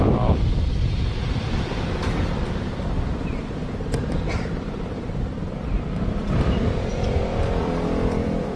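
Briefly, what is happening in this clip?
Road traffic: motor vehicles running steadily in the street.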